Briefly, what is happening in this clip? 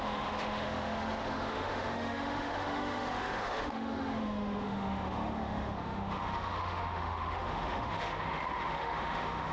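Loud in-cabin sound of an Enduro stock car's engine at racing speed on an oval. Its pitch climbs steadily along each straight.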